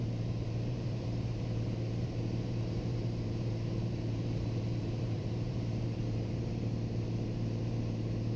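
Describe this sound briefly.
Piper light aircraft's single piston engine and propeller running steadily in cruise, heard inside the cabin as an even drone that holds one pitch.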